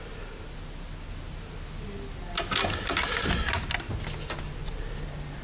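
Door of an old Hotpoint Reversomatic tumble dryer being pulled open: a quick cluster of sharp clicks and knocks from the latch and door, lasting about a second, a little over halfway through.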